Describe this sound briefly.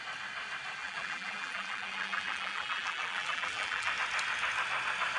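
An N-scale model train led by a Union Pacific 844 steam locomotive runs past, with a fast, even pulsing rhythm over a hiss.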